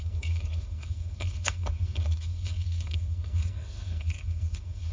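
Paper ephemera die-cuts being handled and laid down on cardstock: scattered light ticks and rustles of paper, over a steady low hum.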